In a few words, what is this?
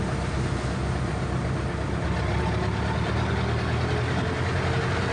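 jeepney engine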